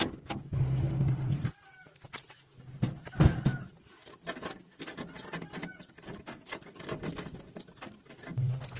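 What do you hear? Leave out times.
Hands-on repair work on a threshing machine.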